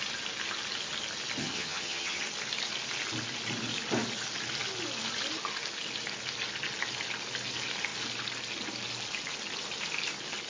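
Batter-coated chicken legs deep-frying in hot oil in an iron kadai, a steady dense crackle and sizzle of the oil bubbling hard around the pieces. The pieces are turned over with a steel slotted spatula once the first side has browned.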